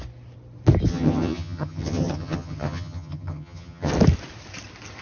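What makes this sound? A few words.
cat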